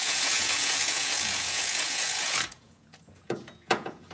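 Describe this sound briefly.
Hand ratchet clicking in short runs, with scattered metallic knocks, as the alternator mounting bolts are tightened.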